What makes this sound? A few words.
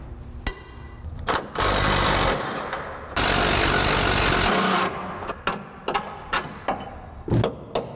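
impact wrench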